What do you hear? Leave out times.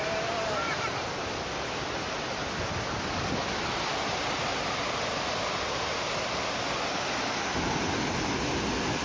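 Tall waterfall pouring into its plunge pool: a loud, steady rush of falling water.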